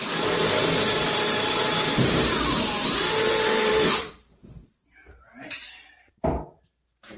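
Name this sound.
drill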